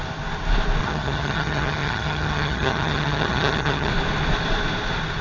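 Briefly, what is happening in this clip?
Wind rushing over an action camera's microphone during fast snowkiting, with a steady hiss of riding across snow.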